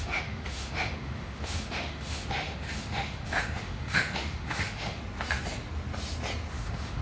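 Small white spitz dog coughing over and over in short, rapid coughs, about two to three a second, the dry cough from deep in the chest that the vet confirmed as kennel cough. A louder thump comes near the end.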